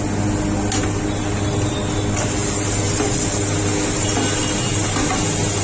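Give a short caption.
Chopped onion frying in hot oil in an iron kadai, a steady sizzle, with a metal spatula clinking against a steel plate and scraping the pan as the onion is tipped in and stirred.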